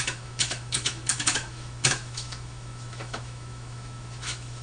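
Keys of a desktop calculator being pressed as cash totals are entered: a quick run of sharp clicks in the first half, the loudest about two seconds in, then a few scattered clicks.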